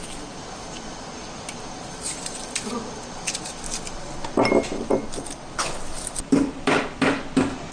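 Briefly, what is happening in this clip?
Garlic cloves peeled by hand, a few faint papery crackles.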